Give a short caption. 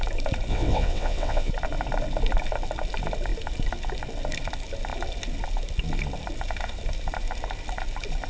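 Underwater ambience picked up by an action camera in its waterproof housing: a steady crackling hiss.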